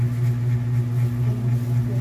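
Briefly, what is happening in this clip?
Steady low hum with a few evenly spaced higher tones, unchanging throughout.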